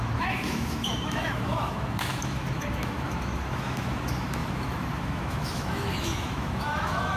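A basketball bouncing on an outdoor concrete court, sharp impacts at irregular intervals, with players' short shouts and a steady low rumble of traffic underneath.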